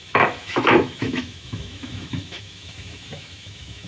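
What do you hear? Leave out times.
Dishes and kitchen utensils clattering: scattered knocks and clinks.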